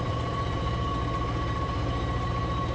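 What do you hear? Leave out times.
Double worm-gear drive of hydroelectric plant machinery turning steadily: a continuous mechanical run with a clear high whine over a low rumble.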